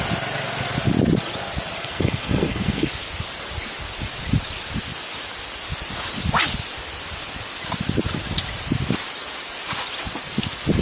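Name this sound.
engine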